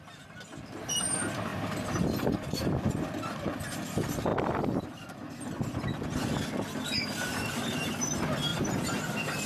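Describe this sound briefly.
1997 Komatsu PC300LC excavator running, its six-cylinder diesel engine rising and falling in level as the machine works, with many sharp metallic clanks throughout.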